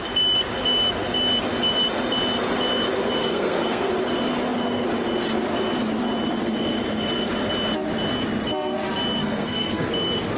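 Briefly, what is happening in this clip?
A standard-gauge freight train passing close by.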